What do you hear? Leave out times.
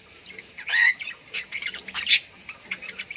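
Budgerigars chirping and chattering in quick, high calls.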